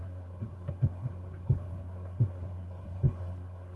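A steady low electrical hum with dull low thumps at irregular intervals, about five louder ones roughly a second apart.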